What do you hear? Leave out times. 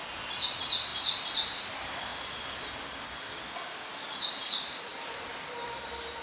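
Songbirds singing.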